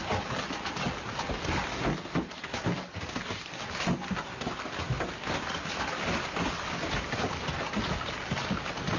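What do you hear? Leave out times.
Hail and heavy rain pelting a car, a dense, irregular rattle of hard hits over a steady rush of rain, with low thuds throughout.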